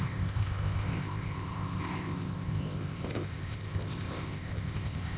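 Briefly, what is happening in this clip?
Dirt bike engine running steadily in a low gear at low speed over a rough trail, its pitch wavering slightly with the throttle, with small clatters from the terrain.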